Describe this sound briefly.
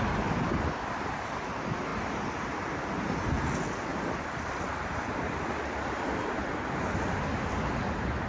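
City road traffic: cars passing on the street with a steady rumble, some swelling louder as they go by, and wind on the microphone.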